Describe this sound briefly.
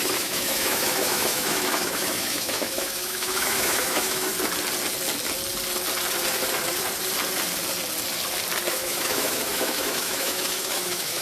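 Vacmaster bagless upright vacuum running on carpet with a steady motor tone, under a constant crunchy clatter of small hard debris being sucked up and rattling through the nozzle and into the clear dust cup.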